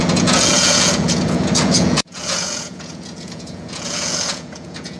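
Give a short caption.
Repeated scraping and rattling of metal as a heavy radiator hanging from hoist chains is shifted and worked loose by hand.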